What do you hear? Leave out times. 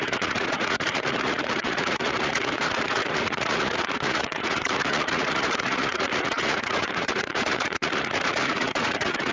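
Allis-Chalmers D17 tractor running steadily under load, pulling a PTO-driven Allis-Chalmers 904 mower conditioner through hay, heard loud from the operator's seat with wind on the microphone.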